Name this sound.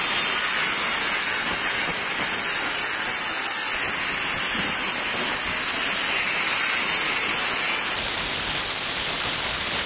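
angle grinder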